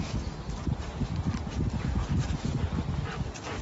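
A pony pulling hay from a hay rack and chewing it. Faint, irregular soft thuds and crackling.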